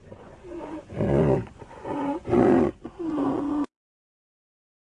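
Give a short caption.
Rhinoceros calling.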